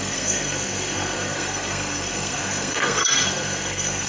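A fish and vegetable stew sizzling steadily in a pan. A little past three seconds in comes a brief cluster of clatter ending in one sharp, ringing clink of kitchenware.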